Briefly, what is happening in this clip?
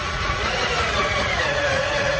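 Power drill driving a screw into the plastic front bumper lip.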